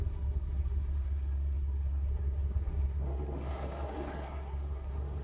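Metro-North passenger train rolling past with a steady low rumble of its coaches. About three seconds in, a multi-tone train horn sounds for under two seconds.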